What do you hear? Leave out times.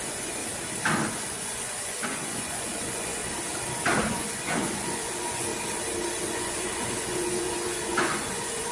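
Overhead crane hoisting a large log on wire-rope slings.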